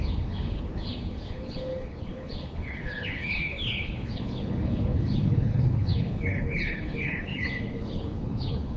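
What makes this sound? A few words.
bird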